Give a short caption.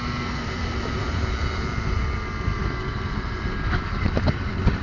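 Two-stroke motorcycle engine cruising at about 70 km/h with a steady, quiet buzz.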